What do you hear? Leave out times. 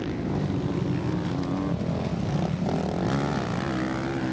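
Motocross bike engines racing past, revving up and down through the corners, their pitch rising and falling with the throttle.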